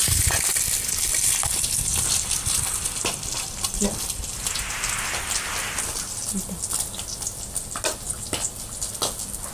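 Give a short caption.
Small fish frying in hot oil in a pan, sizzling with crackles and the clicks of a metal spoon and spatula against the pan.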